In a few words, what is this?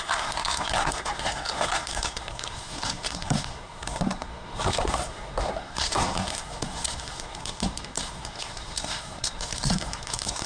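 foil wrapper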